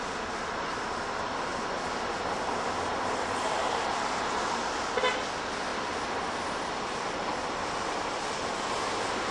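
Steady noise of trains and traffic around a large railway station, with a brief double horn toot a little before five and a half seconds in.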